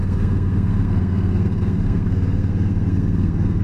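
Yamaha V Star 1300's V-twin engine running steadily at cruising speed on the open road, an even, unchanging drone.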